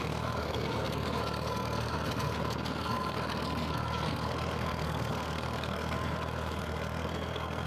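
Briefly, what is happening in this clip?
Miniature tractor pulling a rotavator through sand.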